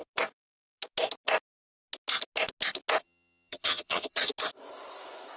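Small neodymium magnetic balls clicking together in quick clusters of sharp clacks as slabs of balls are snapped into place, followed near the end by about a second of steady scraping as a slab slides across the tabletop.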